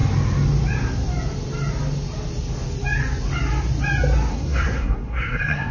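A bird calling over and over in short pitched calls, about two to three a second, starting about half a second in, over a steady low hum.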